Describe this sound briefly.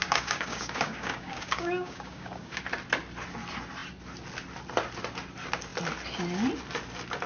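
Hook-and-loop (Velcro) strip being pressed closed along the edges of a softbox's fabric diffusion panel: an irregular run of small crackles and rasps, with fabric rustling.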